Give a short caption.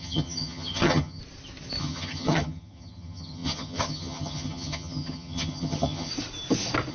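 A large cardboard box being opened by hand: knocks, scrapes and flaps of cardboard.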